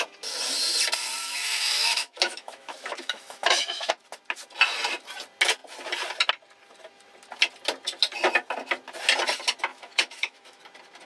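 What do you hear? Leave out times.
Woodworking in a workshop: pine battens and tools knocked, slid and scraped on a bench.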